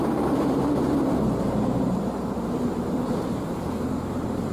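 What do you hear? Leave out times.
Diesel engines of heavily laden Mitsubishi Fuso Canter trucks, loaded with oil palm fruit bunches, running under load as they crawl along a rough dirt road.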